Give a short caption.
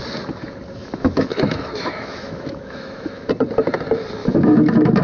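Knocks, clicks and scrapes of gear and feet moving about on a small fibreglass boat deck.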